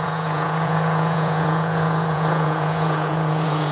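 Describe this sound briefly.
Competition pulling tractor's engine running hard and steady under load as it drags the weight sled, a loud, unbroken drone that holds nearly one pitch.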